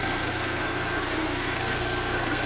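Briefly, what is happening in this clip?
16mm film projector running with a steady mechanical whir and hum.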